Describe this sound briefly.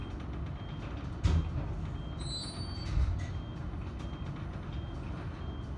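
Tram running along its track, heard from inside the car.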